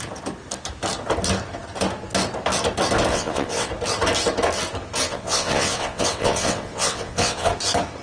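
Hand nut driver turning a hex-head sheet-metal screw in an Amana electric dryer's metal cabinet panel: a dense run of small metallic clicks and rattles that stops about eight seconds in.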